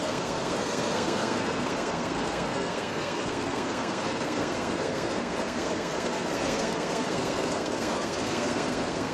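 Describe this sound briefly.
Heavy thunderstorm rain pouring down.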